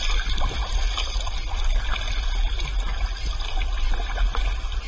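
Water splashing and trickling around a paddled kayak on a river, with a few short, sharp splashes from the paddle strokes.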